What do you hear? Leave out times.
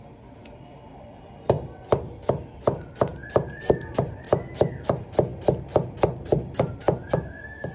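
Knife chopping on a wooden cutting board: a single chop.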